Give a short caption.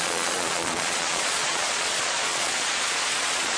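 Loud, steady rush of freefall wind blasting over a skydiving camera's microphone.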